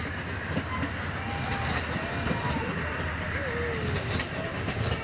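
Amtrak bilevel passenger cars rolling past, their wheels clicking over the rail joints as the train runs by.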